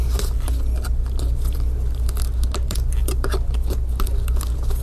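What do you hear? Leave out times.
Small scattered clicks and scrapes of metal tweezers and a steel pry tool picking at the edge of a laptop LCD panel to catch its adhesive pull-strip.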